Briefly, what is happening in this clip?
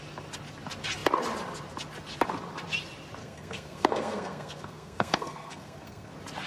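Tennis rally on a hard court.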